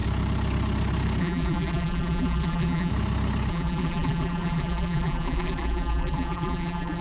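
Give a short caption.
Kubota tractor's diesel engine running steadily while its front-end loader handles heavy sawmill parts.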